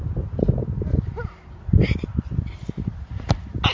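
A football struck by a kick: one sharp thud about three and a half seconds in, over low wind rumble on the microphone.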